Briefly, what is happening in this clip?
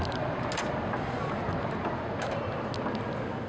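Hotel room door's lever handle and latch clicking as the door is opened.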